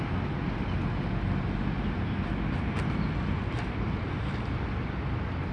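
Steady low rumble of harbour background noise, with a short, pitched horn-like beep near the end.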